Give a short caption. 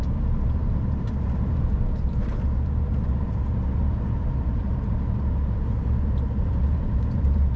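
Scania R440 truck's inline-six diesel engine running steadily under way, a constant low rumble with no gear changes or pauses.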